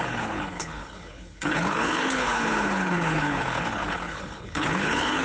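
Countertop electric blender run in short pulses, grinding fried onion, tomato, green chilli, garlic and ginger with water into a thick paste. The motor winds down at first, pauses briefly, then starts up sharply about one and a half seconds in and again about four and a half seconds in, each time rising in pitch and then coasting down.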